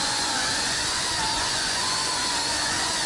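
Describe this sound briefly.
FPV quadcopter's brushless motors and propellers whining, the pitch wavering up and down as the throttle changes.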